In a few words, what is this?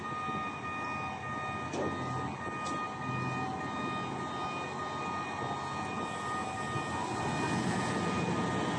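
lifting machinery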